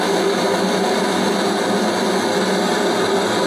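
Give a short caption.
Handheld gas brazing torch burning steadily, its flame heating a tungsten-carbide (widia) tip on a steel bar to red heat for brazing with a brass rod.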